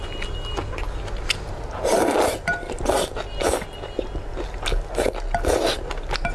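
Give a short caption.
Close-miked eating: a person slurps noodles and chews wet, spicy food, with soft mouth clicks throughout and about six louder slurps.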